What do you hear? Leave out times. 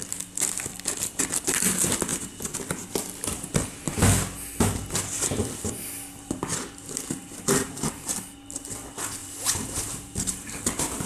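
A cardboard parcel being cut open with scissors and its flaps pulled back: irregular crackling, crinkling and tearing of tape and cardboard.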